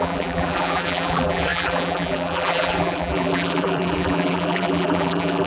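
Steady rushing noise of a large fire burning, with sharp crackles and a louder burst of hiss a little before halfway. From a little past halfway a fire engine's engine runs steadily under the noise as a faint even hum.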